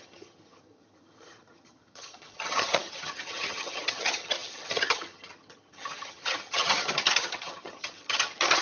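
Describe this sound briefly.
A cardboard shipping box being opened with a utility knife and its brown paper packing handled and pulled out.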